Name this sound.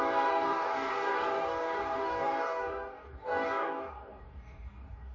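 train horn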